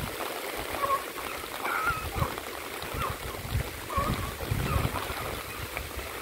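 Pack of rabbit beagles baying as they run a rabbit's scent trail: scattered short calls about once a second over a steady hiss.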